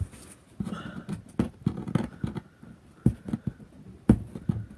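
Cellophane wrapping picked off a box by hand, crinkling with irregular crackles and clicks.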